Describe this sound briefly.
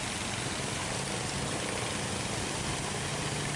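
Steady rush of rough surf and wind with the drone of outrigger fishing boats' engines.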